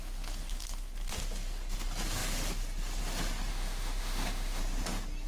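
Rustling and scattered light clicks of things being handled, with one sharp knock about a second in.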